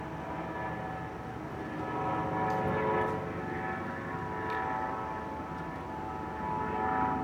Soundscapes > Urban
Splott - Helicopter Flyby - Cameron Street
fieldrecording, wales, splott